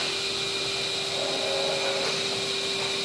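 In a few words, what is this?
machinery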